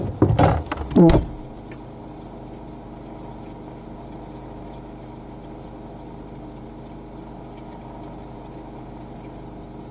Sound effects > Human sounds and actions
Low steady hum of a refrigerator compressor in the background.
appliance, compressor, fridge, hum, kitchen, low, refrigerator